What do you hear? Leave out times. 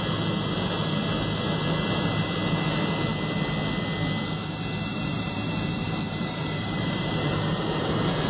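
A desktop ultrasonic cleaner and a small circulation pump run together, pushing water through tubing into a bubbling bottle in the bath: a steady hiss with a low hum.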